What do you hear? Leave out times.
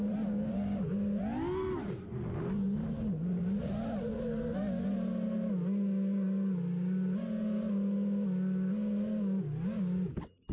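Brushless motors and props of an FPV freestyle quadcopter (Emax Eco 2306 1700kv motors on 6S), heard through its onboard GoPro.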